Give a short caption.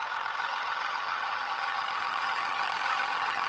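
Diesel multiple unit engine sound from a Legomanbiffo 'Llangollen' Class 101 DCC sound file, played through a small bass-enhanced speaker inside a Bachmann Class 101 two-car model as it runs.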